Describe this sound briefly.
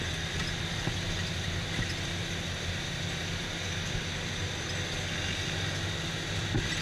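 Side-by-side UTV engine running steadily while driving on a dirt track, its note rising and falling slightly, with a few short knocks and jolts along the way.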